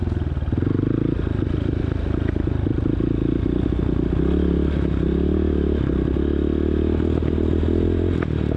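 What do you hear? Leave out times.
Dirt bike engine running close to the microphone, its revs rising and falling continually with the throttle while riding along a trail.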